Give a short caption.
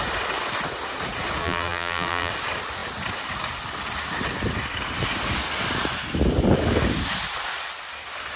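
Wind rushing over the microphone of a moving skier, with a gusty low rumble, over the steady hiss of skis sliding on groomed snow.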